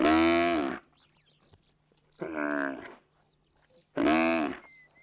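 Wounded wildebeest calling in distress while lions feed on it: three loud, drawn-out moaning calls, each under a second.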